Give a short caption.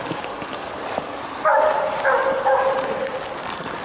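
Jämthund (Swedish elk hound) barking in quick runs of three to five barks with pauses between: bay barking (ståndskall), the dog holding a moose at bay.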